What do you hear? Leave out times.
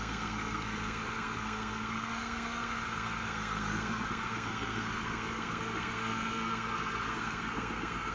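SHANTUI crawler bulldozer's diesel engine running steadily as the dozer pushes soil with its blade.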